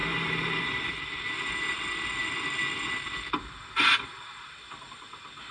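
Class 70 diesel locomotive sound from a DCC sound decoder, played through a model locomotive's small speaker: a steady running sound that stops about three and a half seconds in, followed by a click, a short hiss and near silence.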